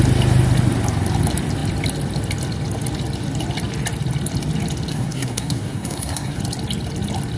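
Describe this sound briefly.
Water from a pond pump's outflow falling into a small fish pond, trickling and splashing steadily, with many small splashes and clicks at the water's surface.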